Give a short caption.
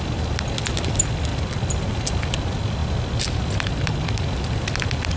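Gray squirrel eating birdseed from a tray feeder.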